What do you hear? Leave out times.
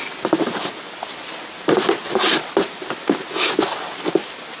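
Handling noise from hands moving a sneaker and the camera close around it.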